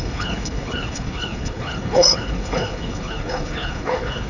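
Short animal calls repeating two to three times a second, each a quick high chirp, over a low steady rumble.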